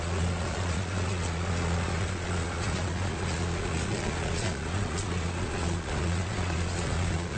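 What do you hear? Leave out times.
Small tractor's engine running steadily as it crawls over a rocky creek bed, with scattered knocks and rattles from the stones.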